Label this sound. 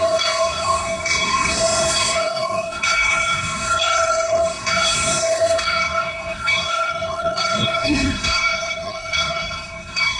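locomotive bell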